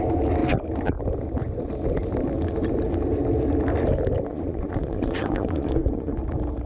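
Dishwasher wash cycle heard from inside the tub: the spray arms throw water against the racks and walls over the steady hum of the wash pump. The sound drops somewhat near the end.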